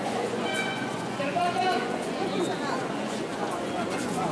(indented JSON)
{
  "title": "jiron Unión Lima. Perú",
  "date": "2011-07-18 16:25:00",
  "description": "principal street on downtown. Very commercial place.",
  "latitude": "-12.05",
  "longitude": "-77.03",
  "altitude": "94",
  "timezone": "America/Lima"
}